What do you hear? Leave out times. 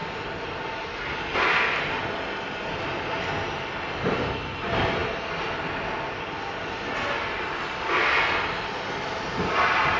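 Gas welding torch flame hissing steadily, swelling louder briefly several times.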